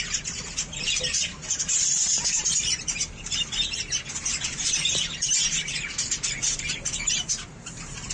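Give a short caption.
A large flock of budgerigars chirping and chattering together.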